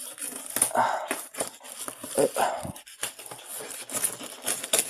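Clear plastic wrap crinkling and tearing as a blade slices it open along the seam of a box, in short irregular rustles and rips.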